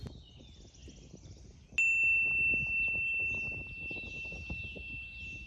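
A single sharp strike, then a clear, bell-like high ring that holds one pitch and slowly fades over about four seconds. Faint birdsong in the background.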